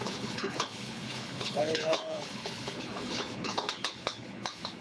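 Metal ladle clanking and scraping against a wok, with a string of sharp clinks, over a steady frying sizzle.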